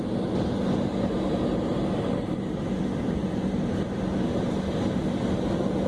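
Steady cabin noise of a McDonnell Douglas MD-88 climbing out after takeoff: its rear-mounted Pratt & Whitney JT8D-200-series turbofans at climb power give an even rushing drone with a low steady hum, heard from inside the cabin.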